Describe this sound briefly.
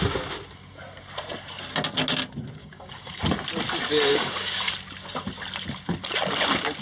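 Water splashing and sloshing beside a boat as a hooked redfish thrashes at the surface and is netted.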